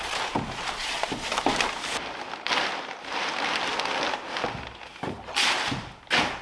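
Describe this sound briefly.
Black plastic sheeting being bundled up and stuffed into a plastic trash can: crinkling and rustling, with a few dull thumps.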